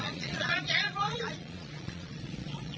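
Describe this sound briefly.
A steady low engine hum runs throughout.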